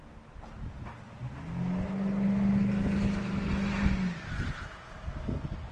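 Pickup truck accelerating past: its engine note climbs about a second in, holds steady, then drops away about four seconds in, with a rising hiss over it near the end. It sounded like a Ford 6.0 Power Stroke diesel with an aftermarket turbo blow-off valve, though it may just be how that engine sounds.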